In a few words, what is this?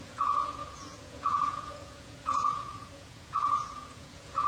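bird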